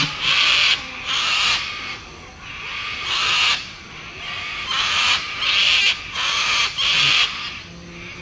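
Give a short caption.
Harsh, screeching bird calls, repeated in pairs and short runs of loud squawks with brief gaps between them.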